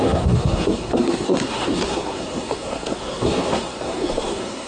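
Movement and handling noise: rustling with scattered small clicks and knocks, the sharpest one right at the start.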